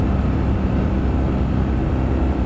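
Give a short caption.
BMW R1200GS boxer-twin motorcycle engine running on the move, its note rising and falling several times with throttle and gear changes.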